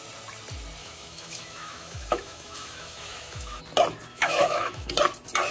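Soaked rice and moong dal being stirred in hot ghee in an aluminium pressure cooker with a metal spoon. The grains frying is quiet at first, then loud repeated scraping stirs start about three and a half seconds in.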